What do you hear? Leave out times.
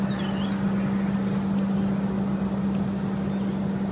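A steady low mechanical hum over a constant rumbling noise.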